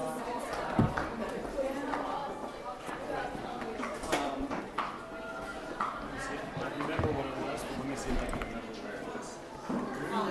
Appleton, WI, USA - After Orchestra
The sounds of the Conservatory basement after Orchestra rehearsal. Listen for the sounds of cases shutting (especially near the recorder), and notice how it gradually gets louder over time as more people descend from the Chapel to the basement.
12 November 2015